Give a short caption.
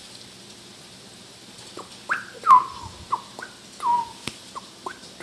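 Dog whining.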